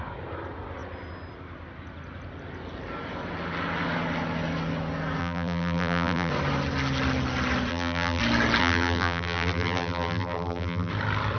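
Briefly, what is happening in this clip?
Propeller fighters flying past together: a P-51 Mustang's V-12 and an F4U Corsair's radial piston engine.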